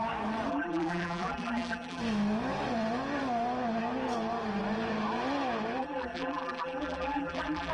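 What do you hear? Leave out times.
Racing buggies' engines revving hard on a dirt track, their pitch rising and falling over and over as the drivers work the throttle through the bends.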